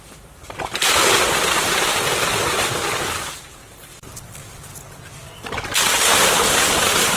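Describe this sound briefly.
Water gushing from inlet pipes into a full concrete pool, splashing and churning on the surface.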